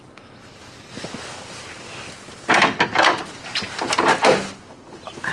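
A door being opened, heard as a run of knocks and rattles lasting about two seconds, starting about two and a half seconds in after a quiet start.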